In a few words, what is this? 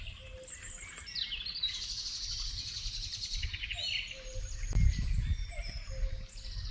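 cuckoo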